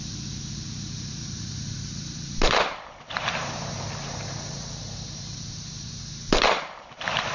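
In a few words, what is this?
pistol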